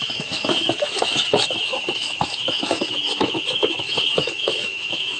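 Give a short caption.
Steady high-pitched insect chirping with a fast, even pulse, over scattered sharp clicks and knocks of a newborn piglet being handled close to the microphone.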